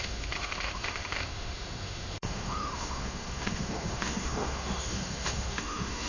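Rural outdoor ambience of birds calling and insects. About two and a half seconds in, a steady high insect drone comes in, with short, repeated falling bird calls over it.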